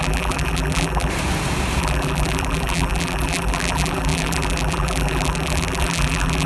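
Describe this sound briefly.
Steady rain hissing on wet pavement over a continuous low rumble of idling buses and traffic, with no single event standing out.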